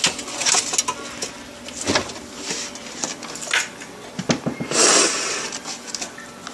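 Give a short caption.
Irregular rustling of plastic and paper with scattered light clicks and knocks as a ferret rummages through clutter in a cabinet.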